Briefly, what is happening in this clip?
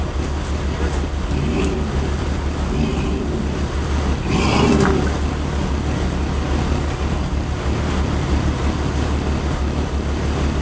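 A Jeep's engine running steadily at low revs while crawling along a dirt trail, heard close up from the hood.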